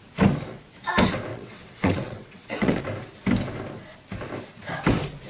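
A run of about eight dull thuds, one every second or less, each with a short fabric rustle, as a person climbs a tall stack of pillows and bedding, bracing hands and feet against the hallway walls.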